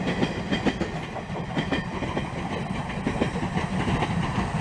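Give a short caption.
Distant steam locomotive hauling passenger coaches past, running steadily with wheel clatter.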